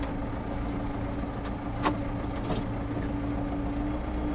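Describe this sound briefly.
Landini Powerfarm 95 tractor's diesel engine running steadily as the tractor drives forward, heard from inside the cab, with a few light clicks.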